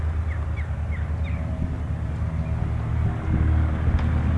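Boeing Stearman biplane's radial engine running at takeoff power during the takeoff roll, a steady low drone.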